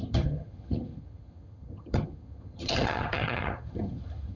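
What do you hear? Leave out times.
Table football in play: irregular sharp clacks and knocks of the ball striking the plastic figures and the table walls, and of the rods being slid and spun, some in quick runs with a few louder bangs.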